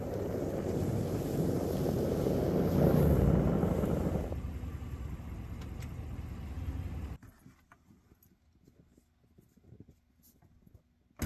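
Vehicle running or driving, a steady rumble that swells for a while and then cuts off abruptly about halfway through. Near quiet follows, with faint scattered clicks and one sharp knock.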